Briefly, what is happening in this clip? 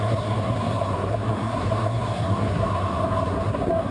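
A multirotor drone's electric motors and propellers whining steadily in flight, heard up close through its onboard camera: an even high whine over a low hum.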